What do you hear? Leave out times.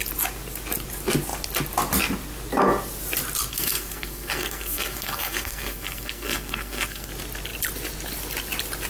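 Close-miked eating.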